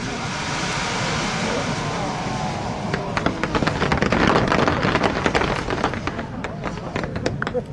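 A mass salvo of fireworks rockets launching together with a rushing hiss. About three seconds in it turns into a dense crackle of many bursts, heaviest around the middle and thinning toward the end.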